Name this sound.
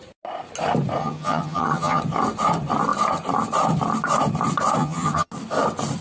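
grinding stone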